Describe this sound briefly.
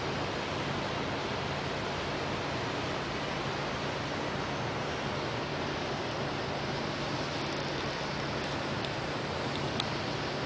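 Steady city din heard from high above downtown: an unbroken wash of distant traffic noise with a constant low hum underneath.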